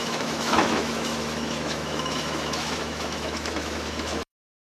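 Diesel engine of a heavy construction machine running steadily, with a single knock about half a second in. The sound cuts off abruptly near the end.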